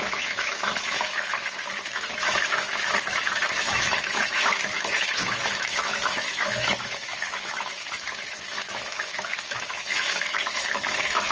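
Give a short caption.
Battered oysters deep-frying in a pot of hot oil.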